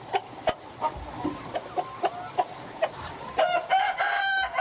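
Kokok Balenggek rooster crowing: a long, pitched crow that begins about three and a half seconds in and moves through several short stepped segments, the breed's characteristic multi-step crow. Before it, chickens cluck in short calls, with a few sharp clicks.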